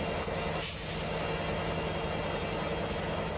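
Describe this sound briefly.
Diesel freight locomotives idling with a steady engine drone and hum.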